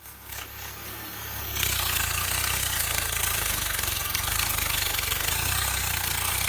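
A tractor's diesel engine running steadily with a fast, even low throb, cutting out for a moment near the start and growing louder about one and a half seconds in.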